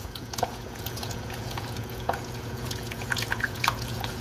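Wire whisk working a flour-and-oil roux loosened with hot beef stock in a bowl: a soft wet stirring with irregular light ticks of the whisk wires against the bowl, over a steady low hum.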